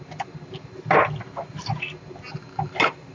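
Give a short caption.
Light clicks and taps of hands handling wires and a 3D-printer controller board on a wooden bench.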